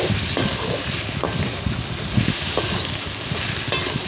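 Sliced ivy gourd sizzling steadily in oil in a wok while a spatula stirs it, with a few sharp scrapes and taps of the spatula against the pan.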